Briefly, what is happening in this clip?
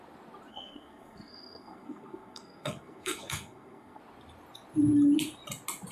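Hands stretching a rubber balloon over the neck of a plastic bottle: scattered sharp clicks and crackles of rubber and plastic being handled.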